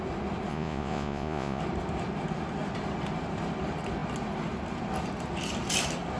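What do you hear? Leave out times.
Steady low room hum with a few faint clicks and a brief scrape, the sounds of a parakeet handling and chewing a small plastic toy car on a metal cage top.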